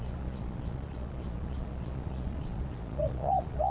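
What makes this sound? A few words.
dove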